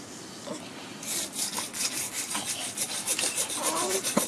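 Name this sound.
toy blower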